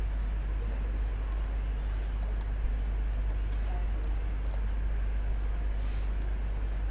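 Computer mouse clicks: a quick run of about four near the start, then single clicks every second or two, over a steady low hum.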